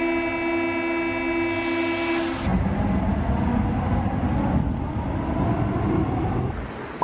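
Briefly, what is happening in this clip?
Inside a Paris Métro carriage.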